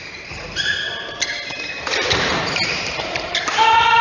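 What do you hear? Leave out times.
Badminton doubles rally.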